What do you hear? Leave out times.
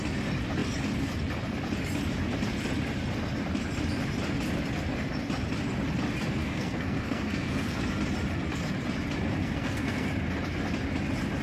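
A freight train of four-axle covered hopper wagons rolling steadily past at close range: a continuous, loud rumble of wheels and wagon bodies on the rails.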